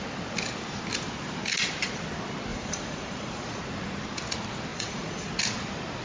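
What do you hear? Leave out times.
Scissors snipping through the knit fabric of a sock toe, cutting it into small strips: about ten short, separate snips at uneven intervals.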